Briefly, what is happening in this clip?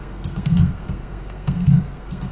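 Computer mouse clicking irregularly, a dozen or so light clicks, with soft low bumps in between.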